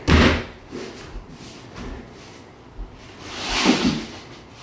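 A single sharp knock about a quarter-second in, then a scraping swish that swells and fades about four seconds in as a long laminate plank is slid across the foam underlayment.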